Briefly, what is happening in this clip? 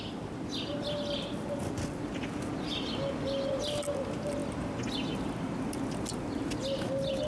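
Small songbirds at a feeder, tits and siskins, chirping in many short high calls, with a lower call repeated in runs beneath them and a steady low hum.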